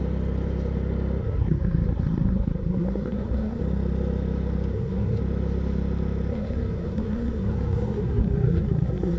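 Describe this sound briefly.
Single-cylinder engine of a SYM Jet 4 125 cc scooter running under way, heard from the rider's seat.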